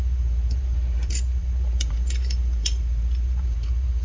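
A few faint metallic clicks as the M4's bolt is worked by hand into its bolt carrier, over a steady low hum.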